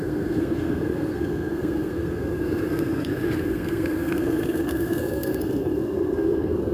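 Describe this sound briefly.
Propane burner of a homemade gas foundry running with a steady rush of flame while aluminium cans melt in the crucible.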